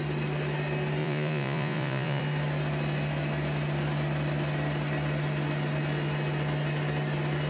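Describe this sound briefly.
Semi truck's diesel engine running at low speed while the rig reverses, a steady low hum.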